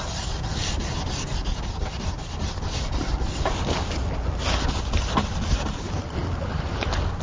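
600-grit wet sandpaper rubbed by hand back and forth over a plastic headlight lens, a steady scratchy rubbing as the yellow oxidation is sanded off.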